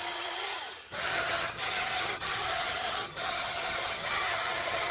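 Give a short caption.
DeWALT 20V MAX 12-inch brushless cordless chainsaw running with a steady electric whine.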